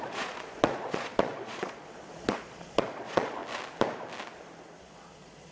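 Aerial fireworks bursting: a string of about eight sharp bangs, irregularly spaced, over a crackling hiss. It all dies away about four and a half seconds in.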